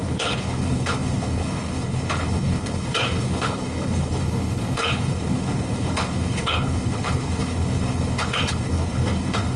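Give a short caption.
Logs burning in a closed wood-burning stove.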